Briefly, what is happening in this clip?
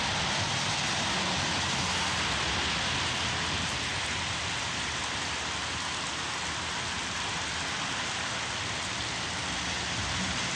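Heavy rain pouring down on a street and pavement, a steady loud hiss.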